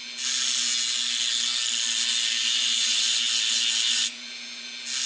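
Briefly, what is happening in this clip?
Handheld rotary tool with a thin cut-off disc grinding into a diecast metal car base, cutting away metal to make room for new axles.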